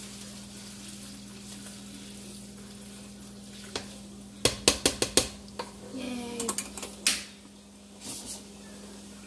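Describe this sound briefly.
A cooking utensil knocking and scraping against a metal cooking pot as pasta is stirred.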